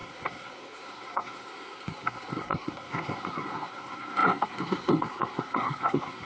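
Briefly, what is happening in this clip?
Irregular clicks and knocks from a kayak and a spinning rod and reel being worked against a hooked fish, the angler pumping the rod and cranking the reel, with water lapping at the hull.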